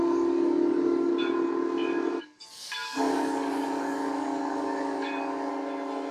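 Steam whistle of the Edison, a replica of a Mason-built Civil War-era steam locomotive, blown in two long steady blasts with a short break between them, the signal to proceed as it gets underway. Steam hisses from the open cylinder cocks, loudest in the gap between the blasts.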